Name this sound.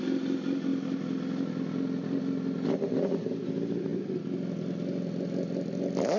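motorcycle engine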